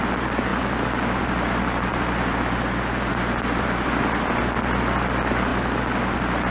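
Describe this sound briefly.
Steady hiss of television static with faint crackles and a low hum underneath.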